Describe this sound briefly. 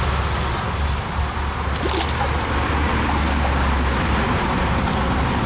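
Storm-swollen brook running fast over stones and tree roots, a steady rushing.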